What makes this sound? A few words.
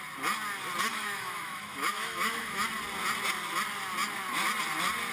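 motocross bikes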